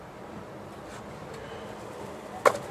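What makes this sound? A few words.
knock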